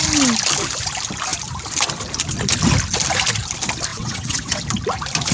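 Water lapping and trickling against a small wooden outrigger boat's hull, with scattered sharp clicks and knocks as a longline and its hooked fish are hauled aboard.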